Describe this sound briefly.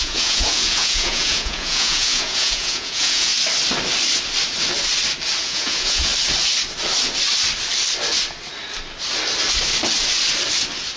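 Sleeved forearms rubbing and knocking against each other in a wing chun sticky-hands (chi sao) drill: a continuous, ever-shifting rustle of fabric, with many quick light knocks and a few low thuds.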